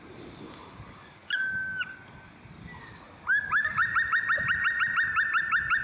Soundscapes > Nature
A Black Woodpecker (Dryocopus martius) in an Austrian Wood (Burgenland) with different calls (warning) in the summer.